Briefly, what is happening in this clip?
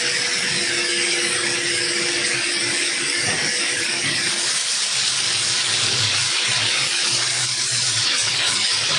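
JYT-B hot melt coating machine running.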